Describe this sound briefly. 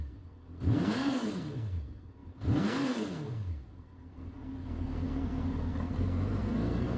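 Suzuki GSX1300R Hayabusa's inline-four engine, breathing through an aftermarket Akrapovic carbon slip-on muffler, idling steadily.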